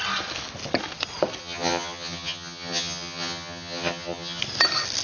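Spoons clinking and scraping against small ceramic bowls as people eat, a scattering of short, light clicks.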